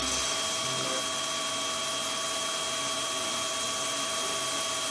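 TIG welding arc from a Jasic NovaArc 200K inverter welder, burning steadily at a raised current, with an even hiss and a few thin steady whining tones.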